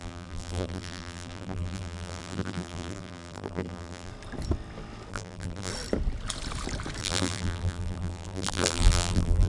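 Scattered knocks and clicks of handling in a small fishing boat, with rustling noise and rumble that swell in bursts in the second half.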